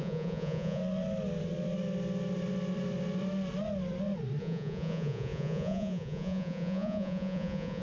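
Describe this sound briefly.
FPV racing quadcopter's four T-Motor F60 Pro V2 2700kv brushless motors and propellers whining, the pitch rising and falling with each throttle change as it flies.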